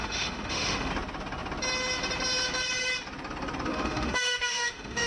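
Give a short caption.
Farmtrac 60 tractor's diesel engine running.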